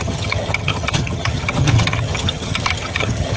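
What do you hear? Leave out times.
Bicycle tyres rolling over gravel: irregular sharp clicks and ticks of stones over a low, steady rumble.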